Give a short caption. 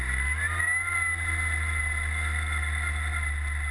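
Redline Revolt off-road buggy's engine running under changing throttle, its pitch rising and falling as it accelerates and eases off.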